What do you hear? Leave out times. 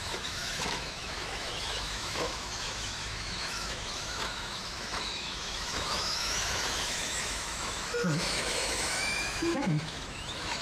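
Radio-controlled race trucks' motors whining, the pitch sliding up and down as they accelerate and brake around the dirt track.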